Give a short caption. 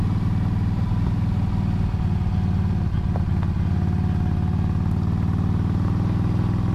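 Small motorcycle's engine running steadily while it is ridden.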